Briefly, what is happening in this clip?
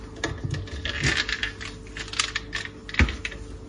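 Plastic bottles of cleaning products being picked up and set down on a plastic shelf and tray: a string of light clicks and knocks.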